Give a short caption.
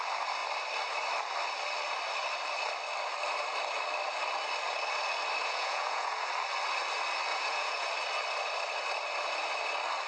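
Steady rattling and clattering noise of a quad bike riding off-road, with no clear engine note.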